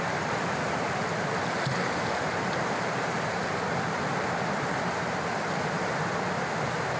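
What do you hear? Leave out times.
River water rushing steadily over rapids, an even, continuous wash of flowing water.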